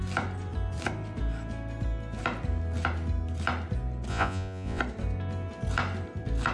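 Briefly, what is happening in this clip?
Knife chopping food on a cutting board.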